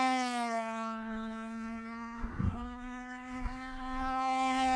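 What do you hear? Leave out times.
O.S. LA .25 two-stroke glow engine on a control-line stunt model, running flat out with a high buzzing whine.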